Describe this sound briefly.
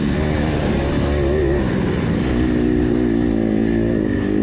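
85cc-class motocross bike engine heard close up from the bike itself, revving up and down over and over as the rider works the throttle around the track.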